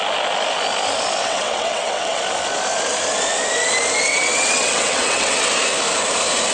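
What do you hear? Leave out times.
Jet engines of an Airbus A320-family airliner at takeoff thrust, a steady loud rush as it rolls down the runway.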